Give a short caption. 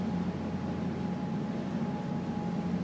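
Passenger ferry's engines running under way with a steady low drone, heard from the deck.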